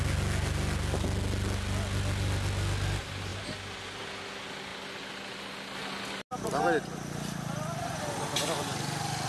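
Motor vehicle engine running close by, a loud low steady hum that drops away about three seconds in, leaving quieter road traffic. After a sudden break near the end, people's voices.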